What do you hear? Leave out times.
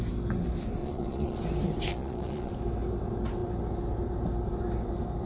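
Shop ambience.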